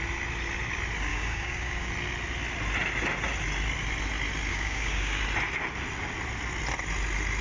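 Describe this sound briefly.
Caterpillar crawler excavator's diesel engine running steadily as the machine tracks over a sand pile.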